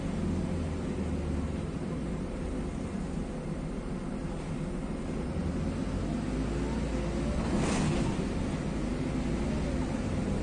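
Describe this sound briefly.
LiAZ 5292.21 city bus heard from inside while driving: engine and drivetrain running with road and tyre noise, the engine note changing as the bus changes speed.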